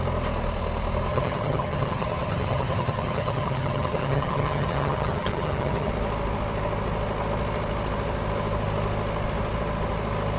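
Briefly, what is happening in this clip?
Diesel engine of a JCB backhoe loader running while it digs and loads soil; its note shifts a few times as the hydraulics take load. A tractor's engine idles alongside, and there are a few sharp knocks.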